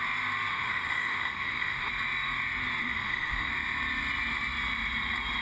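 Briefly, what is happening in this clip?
Stock car's engine heard from inside the cockpit at racing speed, a loud continuous roar with heavy road and wind noise, its pitch climbing and dropping slowly as the car goes around the oval.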